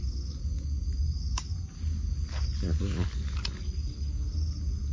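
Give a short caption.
Crickets and other night insects trilling steadily over a heavy low rumble.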